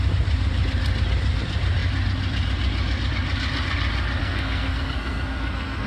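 GE P40DC diesel locomotive's 16-cylinder engine working under load as it pulls a passenger train away, a steady deep rumble mixed with the noise of the coaches rolling past.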